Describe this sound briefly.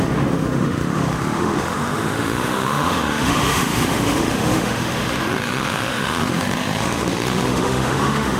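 Motocross bike engines revving as several bikes race around a dirt track, the pitch rising and falling with the throttle.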